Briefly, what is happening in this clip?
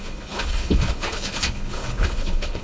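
Sealed, shrink-wrapped cardboard trading-card boxes being handled and set down on a tabletop: scattered light clicks and knocks, with a few soft thumps as boxes are put down.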